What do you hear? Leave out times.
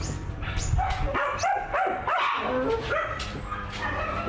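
Several dachshunds barking and yipping in quick, overlapping calls as they play.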